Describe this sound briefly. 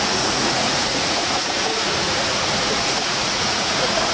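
Swimmers' front-crawl strokes and kicks splashing, with pool water churning in an echoing indoor pool hall, a steady rush of water noise.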